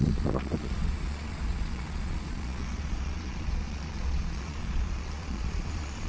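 Low steady rumble of a distant diesel train, two coupled Class 221 Voyager units approaching, heard over outdoor station ambience, with a short loud burst of low noise in the first second.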